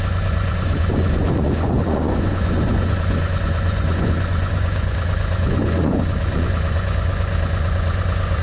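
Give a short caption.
John Deere loader tractor's engine running steadily with a low hum.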